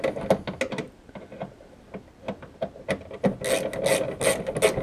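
Hand ratchet wrench tightening bumper bolts: short rasping ratchet strokes, a quick run at first, a lull from about a half to two and a half seconds in, then a steady rhythm of two or three strokes a second.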